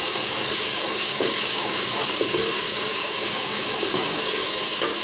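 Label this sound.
frying food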